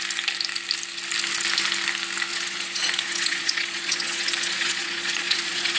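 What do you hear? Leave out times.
Raw köfte meatballs frying in hot oil in a pan.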